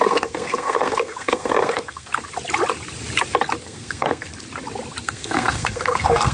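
A metal spoon stirring soapy liquid in a plastic bucket: swishing, splashing water with irregular light clicks.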